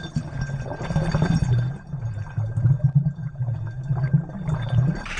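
Muffled water sounds picked up by a camera in an underwater housing: a low, wavering rumble with faint sloshing, and a short louder crackle near the end.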